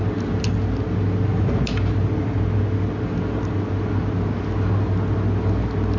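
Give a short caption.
A few sharp plastic clicks and taps as the battery cover is handled and an AAA battery is fitted into a mini RC toy car.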